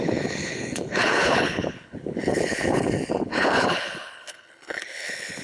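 A person breathing close to the microphone: a few long, breathy breaths in and out.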